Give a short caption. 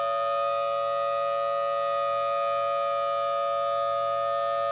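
Federal Thunderbolt 1003 civil defense siren sounding a full alert: one steady, unbroken tone at an even level. It holds without the usual rise and fall of a turning horn, because the horn's rotator is broken and the horn stays fixed.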